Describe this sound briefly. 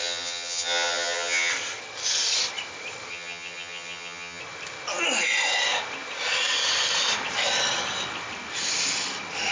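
A man's hard, strained breathing.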